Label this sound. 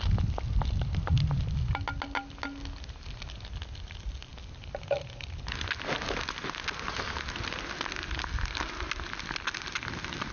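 fire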